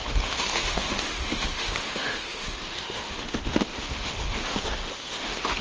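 Wind buffeting an outdoor microphone as a rumble and hiss, with many scattered short clicks and knocks, in the manner of handling or rough ground.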